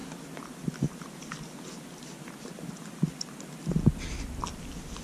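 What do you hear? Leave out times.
A goldendoodle chewing and biting a soft, chewy homemade apple dog treat, with irregular sharp clicks and smacks of its jaws.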